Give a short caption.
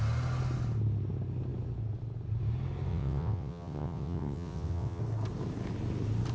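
Pickup truck running with a low, uneven rumble while its front-bumper winch reels in cable, dragging an elk carcass across the snow.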